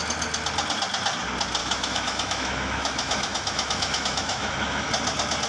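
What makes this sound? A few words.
diesel engine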